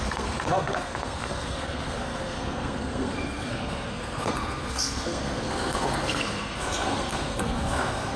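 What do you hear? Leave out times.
Table tennis rallies: the plastic ball clicking off rubber paddles and the table in quick runs of sharp knocks, several rallies in a row, echoing in a large hall.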